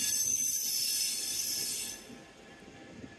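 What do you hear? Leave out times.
Locomotive-hauled passenger train running into a platform with a low rumble of wheels on rail.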